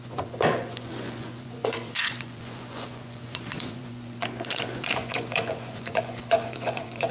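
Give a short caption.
Scattered light clicks, taps and rattles of small metal parts, oil lines and fittings being handled and fitted into a milling machine saddle.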